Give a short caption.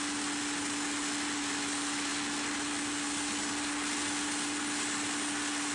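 Asphalt paving machinery at work: a wheeled asphalt feeder (material transfer vehicle) and paver with their diesel engines running steadily. The noise is loud and continuous, with a constant droning hum.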